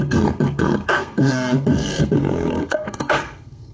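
Solo beatboxing: fast vocal percussion hits with a short pitched, wavering vocal tone in the middle of the pattern, stopping about three and a half seconds in.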